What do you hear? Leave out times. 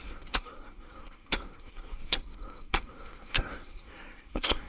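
Sharp metallic clinks and scrapes, about nine at uneven intervals, from steel digging tools striking gravel and stones and being handled at a post hole.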